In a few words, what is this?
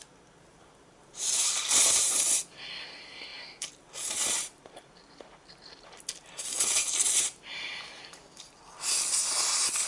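noodle slurping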